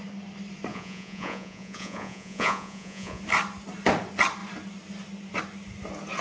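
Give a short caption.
Steel spoon scraping and knocking against a steel pan while stirring a thick, sticky coconut-and-jaggery burfi mixture as it comes together.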